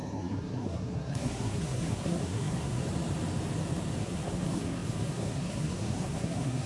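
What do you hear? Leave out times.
Loud, steady roar of rushing air and engine noise inside the cabin of a Boeing 737 MAX 9 in flight, with a door plug blown out of the fuselage wall.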